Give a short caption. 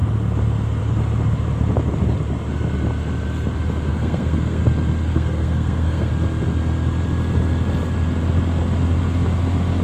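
Motorcycle engine running while riding along, its note changing several times as the throttle or gear changes, over a steady rush of noise.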